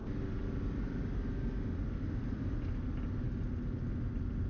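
Camper van driving on a road, heard from inside the cab: a steady low engine drone and road rumble.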